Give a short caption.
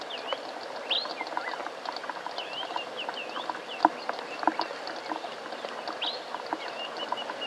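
Steady rain pattering on water and ground, with scattered sharp drip ticks and many short, high chirps repeating throughout.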